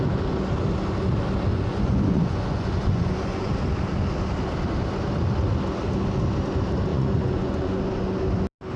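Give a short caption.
Heavy goods trucks driving past on a highway.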